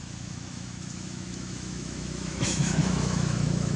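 Low hum of a motor vehicle engine, growing steadily louder as it draws closer, with a brief burst of crackling and knocks about two and a half seconds in.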